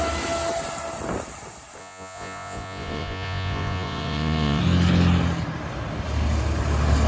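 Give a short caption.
Semi trucks pulling away with their diesel engines rumbling under load, sounding air horns in three long blasts.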